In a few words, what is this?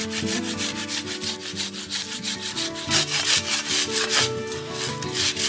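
hand saw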